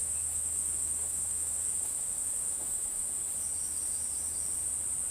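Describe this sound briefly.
Insects calling in a steady, unbroken high-pitched drone, faint.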